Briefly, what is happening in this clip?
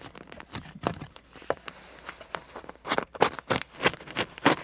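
Rustling and light knocks as an electrical switch box is set against a wooden stud.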